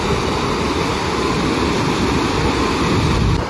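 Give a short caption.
Water rushing out of an open dam spillway gate and falling into the river below, a steady, dense rush.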